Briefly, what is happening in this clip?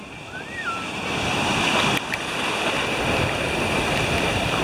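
Ocean surf breaking and washing in the shallows, with wind buffeting the microphone.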